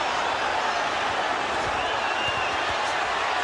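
Boxing arena crowd noise: many voices cheering and shouting together in a steady din.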